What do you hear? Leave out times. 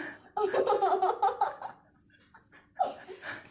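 A young boy laughing in repeated bursts, his mouth full of biscuit.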